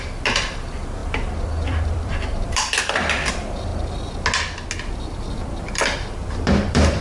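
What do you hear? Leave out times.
Hand tools clicking and scraping against metal inside a Toyota A340 automatic transmission case: a pick and pliers working to free a snap ring, with irregular sharp clinks and knocks over a low steady hum.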